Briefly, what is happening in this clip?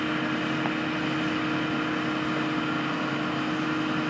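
Diesel engine of a Case IH Quadtrac 620 track tractor running steadily under load as it pulls a strip-till bar.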